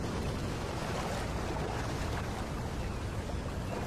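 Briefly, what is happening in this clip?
Small waves washing onto a pebble beach, a steady wash of surf.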